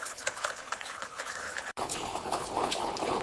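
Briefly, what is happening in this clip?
Irregular knocks, clicks and rustles of walking with a handheld camera.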